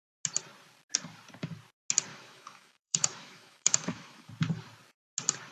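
Clicking of a computer mouse and keyboard while drafting: short clusters of two or three sharp clicks, about one cluster a second.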